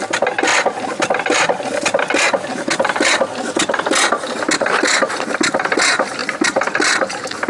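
1.5 hp Sattley hit-and-miss gas engine running on its own in one of its short bursts, a sharp beat about twice a second that is uneven in strength. A louder hit comes near the end, and then it stops.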